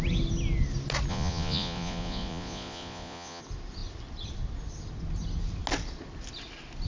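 A baseball smacking into a catcher's leather mitt twice, two sharp pops about five seconds apart, the first about a second in.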